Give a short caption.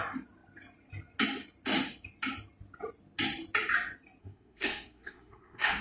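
A spoon scraping and knocking against a cooking pot on the stove, in a series of short, sharp strokes at irregular intervals.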